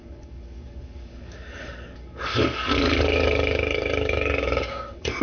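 A woman's drawn-out wordless vocal sound, lasting about two and a half seconds and starting about halfway through, then a single short sharp click near the end.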